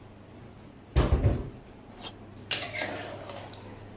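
A spoon stirring rice into broth in a pressure cooker pot, knocking and scraping against it. There is a loud knock and clatter about a second in, a sharp click near the middle, then more scraping and knocks.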